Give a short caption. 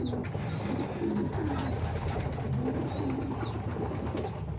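Domestic pigeons cooing.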